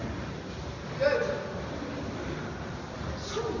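A voice speaking briefly, about a second in and again near the end, over steady room noise in a large gym hall.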